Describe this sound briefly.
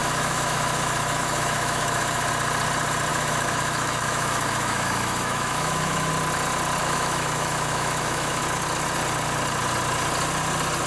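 Old crawler crane's engine running steadily while the crane hoists and swings a heavy steam engine on its hook.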